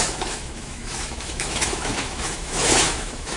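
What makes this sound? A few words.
plastic packaging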